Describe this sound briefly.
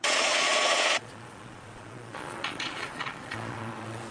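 Ryobi cordless drill boring holes through PVC and the wooden drum shell.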